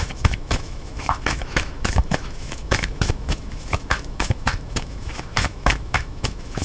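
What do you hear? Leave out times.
Tarot cards being shuffled by hand.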